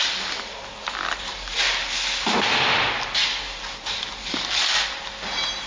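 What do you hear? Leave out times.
Hands fitting a rubber seal and piston into a brake caliper held in a bench vise: small clicks and knocks.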